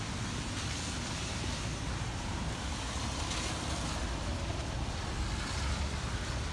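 Steady wind and rain noise from hurricane weather, with gusts buffeting the microphone as an uneven low rumble.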